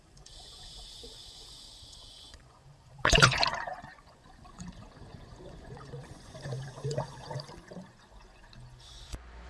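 Water sounds: a loud gushing burst about three seconds in, between two stretches of steady hiss, with scattered gurgles and a sharp click near the end.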